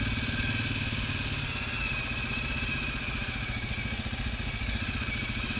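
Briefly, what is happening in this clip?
Single-cylinder four-stroke ATV engine running at low trail speed, its note rising and falling as the throttle changes over a rough dirt track.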